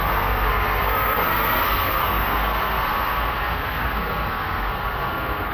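Steady hiss of rain falling on a street, with a low rumble underneath.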